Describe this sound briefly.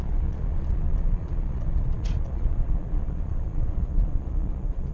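Cabin sound of a BMW X5's 4.4-litre V8 cruising, a steady low rumble mixed with road and tyre noise.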